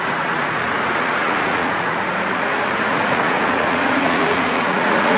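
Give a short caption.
Road traffic noise.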